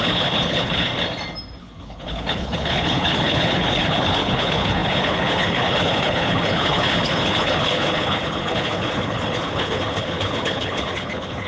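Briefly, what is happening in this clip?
Caterpillar D6R crawler bulldozer on the move, its diesel engine running under the clatter and high squeal of its steel tracks.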